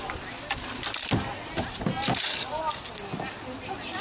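Wood chips rustling and scraping in and against plastic sand buckets as a toddler handles them, in two short swishy bursts, one about a second in and one just past the middle.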